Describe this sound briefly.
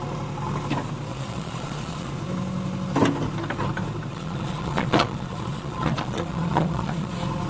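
JCB 3DX backhoe loader's diesel engine running steadily while the backhoe digs soil, the engine note swelling now and then under hydraulic load.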